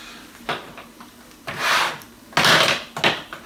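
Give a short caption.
Clear plastic packaging crinkling and rustling as it is handled, in a string of short, irregular bursts.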